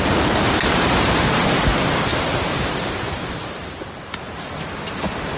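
Hiker's footsteps on a rocky, leaf-covered trail: a few sharp clicks over a steady rushing noise that fades away about two-thirds through.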